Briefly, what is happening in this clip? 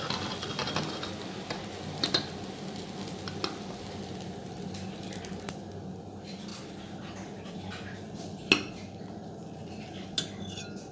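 An egg omelette sizzling in oil in a wok while a metal spatula scrapes and knocks against the pan, with sharp clicks scattered throughout.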